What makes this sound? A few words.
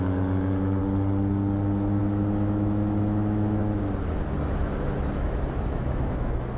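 scooter engine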